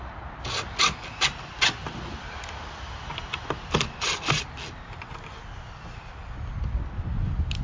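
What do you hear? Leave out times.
Wooden boards knocking and clattering as they are handled.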